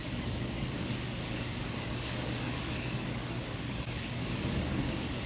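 Heavy rain pouring down onto a concrete patio and yard, a dense, steady hiss with a low rumble underneath.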